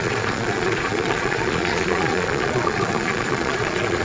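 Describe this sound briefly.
Okra soup boiling in a pan under a glass lid: a steady, dense bubbling and hissing.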